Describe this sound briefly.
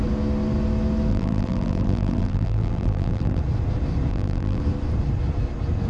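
Husqvarna WRE 125 two-stroke single-cylinder engine under way, its note climbing in pitch several times as it pulls, over heavy wind noise on the microphone.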